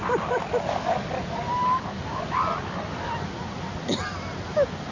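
Northern elephant seals calling across a crowded beach: many short overlapping calls that slide up and down in pitch, with one sharp falling call about four seconds in. Surf washes steadily underneath.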